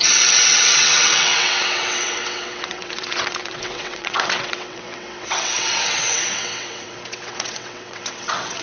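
Two long hisses, each starting suddenly and fading over two or three seconds with a falling whistle at the end, over a steady machine hum. Between them, plastic packaging bags crinkle briefly as sausages are bagged by hand.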